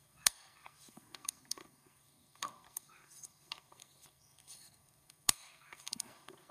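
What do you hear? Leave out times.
Socket wrench working the bolts of a crankshaft counterweight: scattered metallic clicks and light taps.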